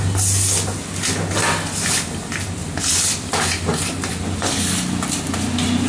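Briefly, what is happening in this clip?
Grout being rubbed by hand into the joints of ceramic wall tiles: faint, irregular scraping and rubbing strokes.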